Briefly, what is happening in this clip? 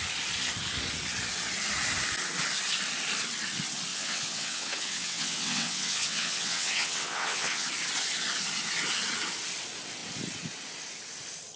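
Garden hose spraying water onto a wheelbarrow load of biochar, damping it down.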